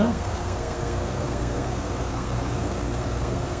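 Steady fan-like hum with an even hiss, unchanging throughout, after a brief spoken word at the start.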